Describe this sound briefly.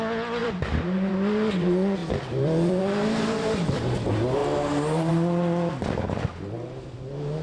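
Billet Mitsubishi 4G63 turbocharged four-cylinder engine of a VW Polo open-class rally car, driven hard on gravel. The engine note climbs and drops back again and again as the car accelerates and changes gear.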